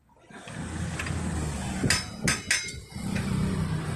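Hammer tapping on a motorcycle's rear disc-brake assembly, during a repair of a brake that had locked up. Three quick metallic strikes come about two seconds in and another near the end, over a steady low rumble.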